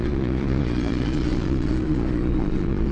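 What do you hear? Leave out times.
Kawasaki Z900's inline-four engine running on the move, its pitch rising and falling several times as the throttle is opened and closed.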